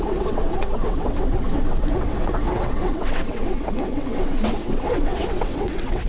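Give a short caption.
Water moving and slapping against the hull of a small anchored boat in a strong tide, with scattered small knocks and rattles from gear aboard.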